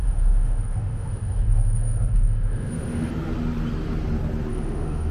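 Road traffic on a city street: a motor vehicle's engine rumbles low for the first half, then settles into a steadier engine drone from about three seconds in.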